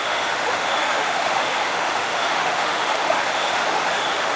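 Steady rushing noise like running water, with faint short high chirps repeating about every second.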